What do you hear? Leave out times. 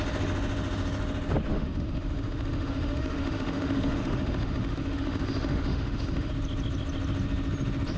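Inboard engine of a 1980 Hunter 33 sailboat running steadily as the boat motors along under power, with a steady hum over a low rumble.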